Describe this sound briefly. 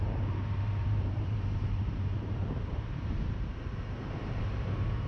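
Carburetted 350 V8 MerCruiser stern-drive engine running steadily at cruise, about 23 to 24 knots, with wind and water rushing past the hull.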